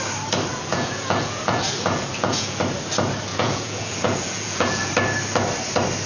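Meat cleaver chopping a rack of mutton ribs into small pieces on a wooden chopping block: a steady run of sharp chops, about three a second, that stops near the end. A low steady hum runs underneath.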